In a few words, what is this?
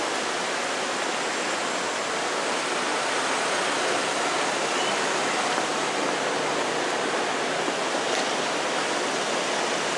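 street ambience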